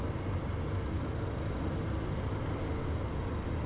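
Steady cockpit noise of a Cessna Citation II business jet on final approach: engine and airflow noise, heaviest in the low end and unbroken.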